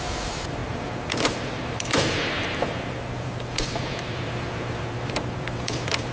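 Tools clicking and clanking at irregular intervals over a steady low machine hum. The loudest is a sharp clank a little after two seconds in, which trails off in a fading hiss.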